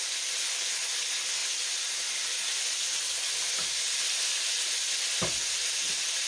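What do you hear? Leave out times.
Sliced chicken with ginger, garlic and onion sizzling steadily in hot oil in a stainless steel wok as it is stirred.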